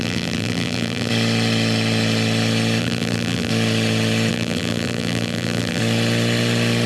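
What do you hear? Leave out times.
Portable fire pump's engine running steadily at full throttle, a loud, even drone held at high revs while it pumps water through the hose line to the nozzles.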